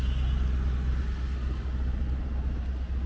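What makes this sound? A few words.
traffic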